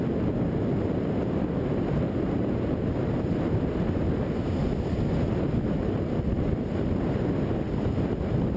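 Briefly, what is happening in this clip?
Steady low wind roar buffeting a bicycle-mounted GoPro's microphone while riding.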